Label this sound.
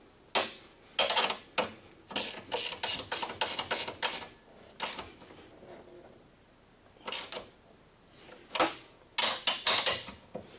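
wrench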